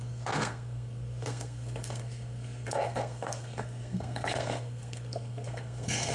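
Scattered light clicks and taps of plastic pens and small cosmetics being handled, the sharpest about half a second in, over a steady low hum.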